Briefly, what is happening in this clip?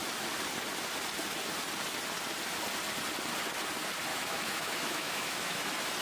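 Water pouring steadily from inlet pipes and hose jets into concrete fish tanks, splashing on the surface of the water, a constant rushing and splashing noise.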